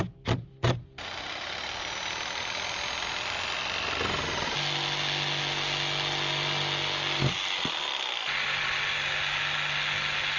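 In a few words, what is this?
power tools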